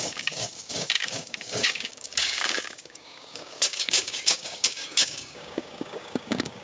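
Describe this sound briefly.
Loose gravel crunching and stones clinking in irregular clicks around a plastic earth-rod pit being bedded into a gravel path.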